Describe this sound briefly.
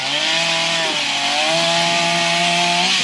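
Two-stroke chainsaw carving into a wooden stump, the engine revving up and easing off over and over as the chain bites, with short drops to a lower pitch between cuts.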